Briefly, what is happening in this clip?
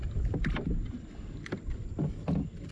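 Wooden canoe being paddled.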